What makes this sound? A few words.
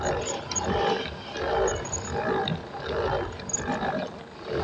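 pedal boat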